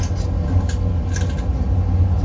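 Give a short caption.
Scattered small clicks and taps from handling a Daiwa 800MJ Megatwin electric fishing reel, its handle, lever and buttons being worked.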